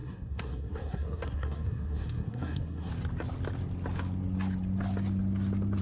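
A steady low engine hum, growing louder from about four seconds in, over irregular light clicks and crackles.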